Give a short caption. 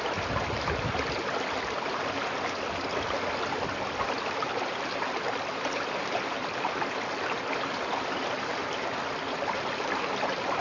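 Small, shallow creek flowing steadily over stones, an even babbling rush of water.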